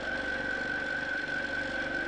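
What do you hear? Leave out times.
Q'nique 19 longarm quilting machine running steadily while free-motion stitching, a constant motor hum with a steady high-pitched whine over it.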